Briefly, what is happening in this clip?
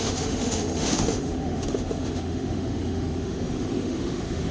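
Steady, loud mechanical rumble of machinery running.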